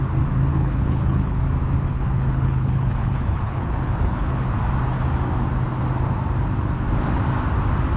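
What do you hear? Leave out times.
Steady low rumble of distant motor traffic.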